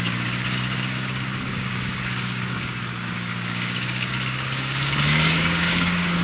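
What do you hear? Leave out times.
Engine of a homemade tracked crawler vehicle running under load as it drives through flood water.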